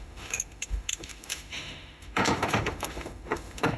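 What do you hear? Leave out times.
A hand socket ratchet clicking in short runs as bolts on a hybrid battery pack are worked loose, with scattered clinks and knocks of tools and metal against the battery casing.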